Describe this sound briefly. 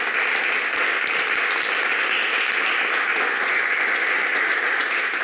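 Small audience applauding.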